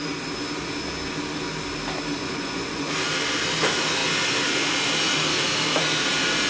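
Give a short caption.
Xiaomi Mi Robot Vacuum starting up.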